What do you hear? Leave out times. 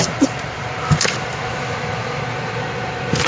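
Gray squirrels' sharp claws scrabbling and clicking on a plastic jar lid and windowsill: a few scattered clicks.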